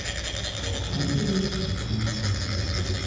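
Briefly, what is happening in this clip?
Several chak-pur, ridged metal funnels of coloured sand, scraped with metal rods to trickle sand onto a Tibetan sand mandala.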